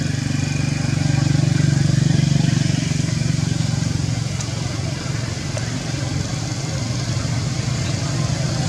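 A motor engine running steadily, a little louder about one and a half to two and a half seconds in.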